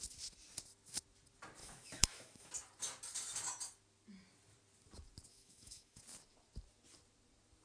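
Scattered sharp clicks and taps with short bursts of rustling, the loudest clicks about half a second and two seconds in, then fainter ticks: small handling noises.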